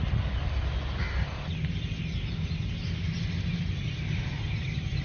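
A crow cawing over a steady low rumble and hiss of open-air ambience.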